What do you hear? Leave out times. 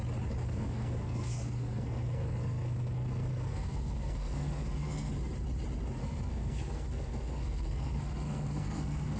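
Truck engine running while driving, heard from inside the cab.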